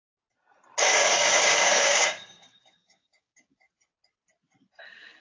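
A person blowing a strong breath of air straight at the microphone for about a second and a half, then a shorter, softer breath near the end. Faint, even ticking, like a clock, sounds in between.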